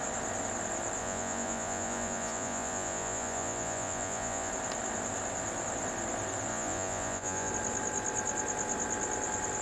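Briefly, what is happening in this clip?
Aquarium filter and air pump running.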